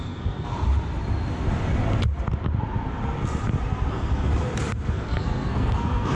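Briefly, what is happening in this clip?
Pickleball paddles striking the hollow plastic ball, sharp pops at irregular intervals from this and the neighbouring courts, echoing in a large hall.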